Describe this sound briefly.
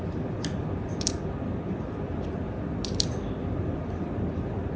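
Small green unit tiles of a Montessori stamp game clicking against each other and the table as they are picked up one by one into a palm, about six or seven sharp clicks at irregular intervals.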